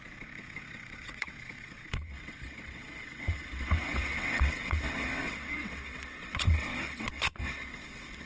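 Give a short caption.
Dirt bike engine running steadily while riding a rough wooded trail, with repeated sharp knocks and clatters and several bursts of heavy thumps as the bike bounces over roots, logs and branches.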